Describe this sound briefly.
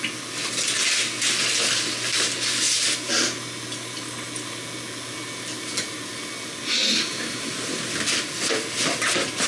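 A crinkly snack packet being handled and rustled in the hands, in short scattered crackles.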